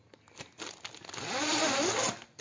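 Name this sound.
plastic packaging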